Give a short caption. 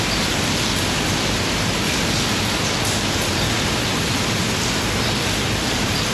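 Steady rain falling, an even hiss with no breaks and a few faint taps of drops.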